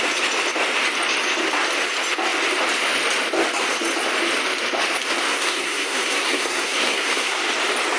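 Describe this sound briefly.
Crushed stone pouring out of a tipping dump truck bed: a steady, dense rush and rattle of rocks sliding over steel and onto the pile below.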